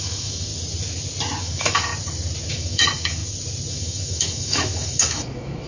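A steel spoon and fork clink and scrape against a nonstick appe pan and a plate as the mini pizzas are lifted out: about six sharp clicks, the loudest about five seconds in. Under them runs a steady low hum and hiss, which cuts off just after the last click.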